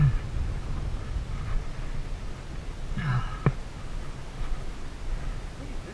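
A steady low rumble of wind on the microphone while climbers scramble over rock, with a short vocal sound from a climber about two and a half seconds in, followed at once by a single sharp click.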